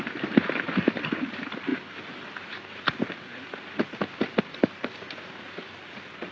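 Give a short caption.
Horse hoofbeats on hard ground.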